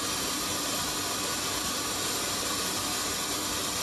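Pink noise test signal played through a Germany Zero120 loudspeaker: a steady, even hiss across the whole range, used to measure the speaker's frequency response with an RTA microphone.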